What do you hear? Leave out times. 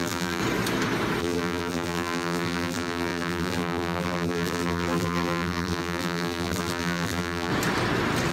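Model train running on the loop of track around a Christmas tree: a steady hum with faint, irregular clicks.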